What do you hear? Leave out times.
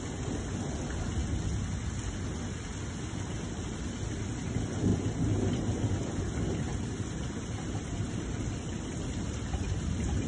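Rain falling steadily through a thunderstorm.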